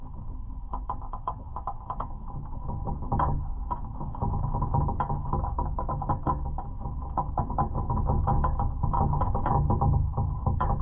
listening to flag pole through my geophone.
Utenos apskritis, Lietuva, 27 March